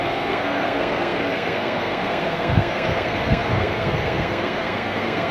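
Steady hiss of background room noise, with two faint low thumps about two and three seconds in.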